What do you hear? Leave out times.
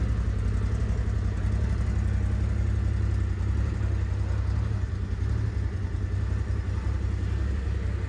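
Stels ATV 850G Guepard quad's V-twin engine idling steadily.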